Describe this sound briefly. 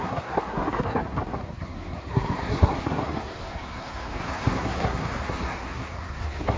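Small waves breaking and washing up a dark gravel beach.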